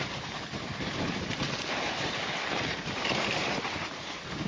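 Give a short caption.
Mountain bike riding fast down a leaf-covered dirt trail: a steady rush of wind on the microphone over rolling tyre noise and small knocks from the bike.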